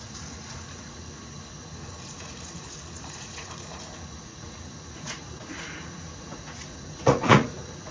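Boiled water poured from an electric kettle into a pot of browned meat, a steady pouring and bubbling. Two loud knocks come near the end.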